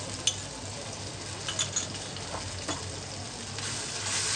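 Oil sizzling in a steel kadhai as Kashmiri chilli paste, garlic, ginger and green chillies fry in it. A few sharp clinks of a spoon on the pan come through, and the sizzle grows louder near the end as the paste is stirred into the hot oil.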